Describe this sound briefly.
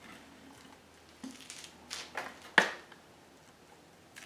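Metal parts of an EP3 electric power steering rack clinking and knocking as the greased rack shaft is worked into the housing by hand: scattered sharp clicks.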